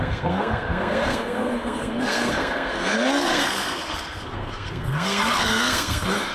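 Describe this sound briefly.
Arctic Cat snowmobile engine revving as the sled is ridden around a cross track, its pitch sweeping up with each throttle burst and dropping back, over and over.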